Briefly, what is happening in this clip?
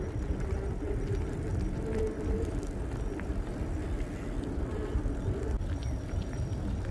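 A vehicle in motion: steady low rumble with a faint steady hum.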